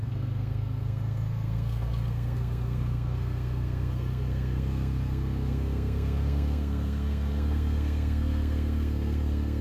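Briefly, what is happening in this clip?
The engine of a small off-road vehicle, an ATV or side-by-side, runs steadily and loudly while driving along a dirt track. The engine note shifts slightly a couple of times.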